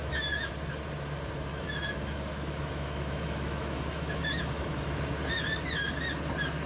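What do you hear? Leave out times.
CAT D5K XL bulldozer's diesel engine running steadily under load as it pushes soil with its blade.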